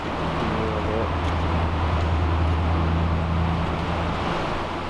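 Steady rushing noise inside a stone and corrugated-metal tunnel, with a low steady hum that sets in about half a second in and drops away near the end.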